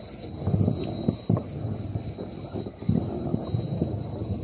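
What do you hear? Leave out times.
Spinning reel being cranked while playing a hooked redfish from a kayak, with irregular knocks and bumps over a low rumble.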